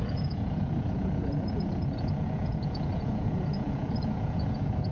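Safari jeep's engine running as it drives along a dirt track, with a steady low noise and short, faint high-pitched blips scattered over it.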